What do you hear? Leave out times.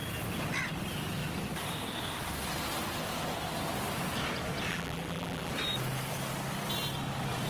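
Loud outdoor background noise of road traffic with indistinct voices.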